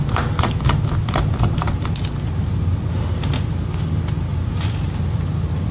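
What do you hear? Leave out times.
Light clicks and taps of a small Torx screwdriver working tiny screws and metal covers at a laptop hinge.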